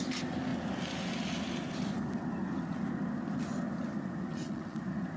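A steady low rumble with a faint hum runs throughout, with a few faint scratchy strokes of a felt-tip marker drawing on paper.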